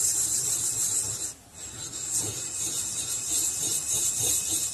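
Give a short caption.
An engine valve's stem end being sanded down with sandpaper on a piston ring filer: a steady abrasive rubbing in three long stretches.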